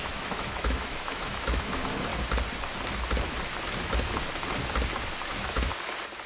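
Heavy rain falling, a steady hiss with fine pattering drops. Under it a low, uneven thudding runs until about five and a half seconds in and then stops.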